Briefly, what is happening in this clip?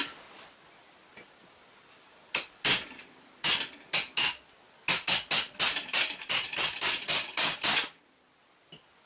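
Hammer striking a thin steel strip clamped in a bench vise, bending it over the jaw into a right angle.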